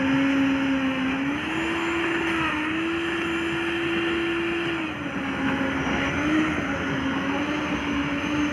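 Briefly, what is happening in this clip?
Engine of a concrete mixer with a lift hoist running continuously and loud.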